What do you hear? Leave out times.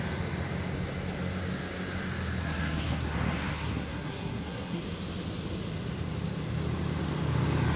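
Traffic passing on a narrow road.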